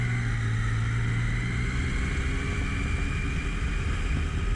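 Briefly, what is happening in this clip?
Triumph adventure motorcycle's engine being ridden at low speed, its pitch rising and falling again and again as the throttle is opened and closed, over a constant rush of wind and road noise.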